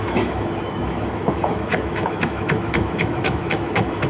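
Kitchen knife chopping yellow bell pepper on a cutting board: a few soft knocks, then from about two seconds in quick, even chops at about four a second, over a steady background hum.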